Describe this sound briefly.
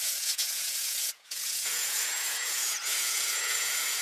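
Corded electric drill fitted with a sanding disc, running steadily and rasping against the boat's hull, with a high motor whine over the grinding hiss. The sound cuts out abruptly for a moment several times.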